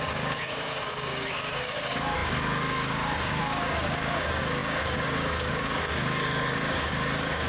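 Electric drill whining with a few rising pitch sweeps as it works the plastic strainer base of a submersible pump. It stops suddenly about two seconds in. A steady low rhythmic beat, about two pulses a second, runs under it and carries on to the end.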